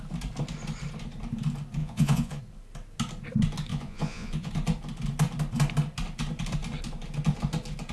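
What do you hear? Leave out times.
Typing on a computer keyboard: irregular runs of keystroke clicks, close to the microphone.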